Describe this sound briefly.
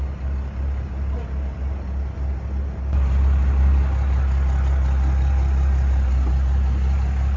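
Engine of a vintage-style cabover semi tractor running with a steady low rumble as the truck moves.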